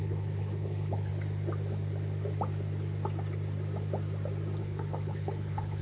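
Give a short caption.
Aquarium sponge filter bubbling: many small, irregular bubble pops and gurgles over a steady low hum.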